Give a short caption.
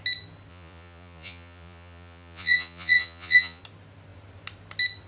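Wooden cube LED alarm clock giving short high beeps as its buttons are pressed, about ten in irregular groups, with soft button clicks between them. Each beep confirms a press that steps the display through its brightness levels.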